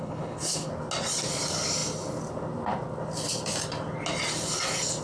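Wooden spoon scraping and pushing toasted sesame seeds out of a bowl into a food processor bowl: several short rustling swishes as the seeds slide and pour, with a couple of sharp taps of the spoon against the bowl.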